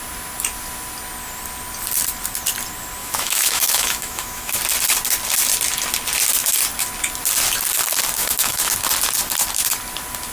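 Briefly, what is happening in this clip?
Plastic sweet packaging crinkling and rustling in irregular bursts.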